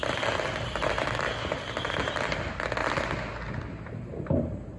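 Fireworks going off: a dense run of crackling pops for about three and a half seconds, then a single loud bang about four seconds in.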